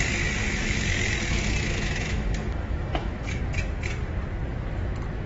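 Bicycle rear freehub ratcheting as the wheel spins, a steady fast buzz that stops abruptly about two seconds in, followed by a handful of separate sharp clicks.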